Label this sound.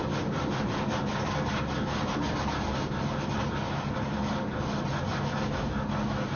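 paintbrush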